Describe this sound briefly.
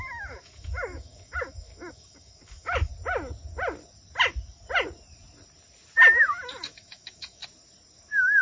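Dogs yelping and whimpering in short, high, bending yips over a steady insect drone.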